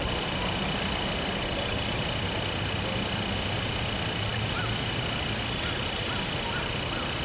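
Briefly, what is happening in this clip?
A fishing cast.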